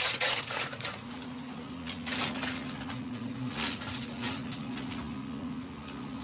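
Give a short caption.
Steady hum of the Prusa i3 MK3S+ extruder's cooling fan, running while the hotend preheats to unload filament.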